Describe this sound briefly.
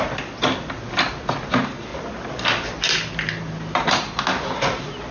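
Irregular hard plastic clicks and knocks as castor wheels are handled and pressed into the plastic base of a canister vacuum cleaner.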